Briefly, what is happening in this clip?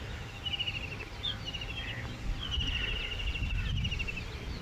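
Small birds chirping and trilling in short repeated phrases.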